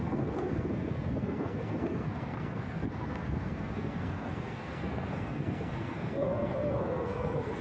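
Steady rush of a fast mountain river's white-water rapids, with wind buffeting the microphone. A short wavering tone rises over it about six and a half seconds in.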